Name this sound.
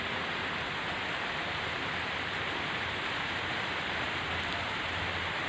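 rain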